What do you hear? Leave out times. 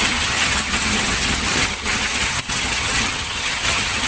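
Heavy rain pouring steadily onto a street.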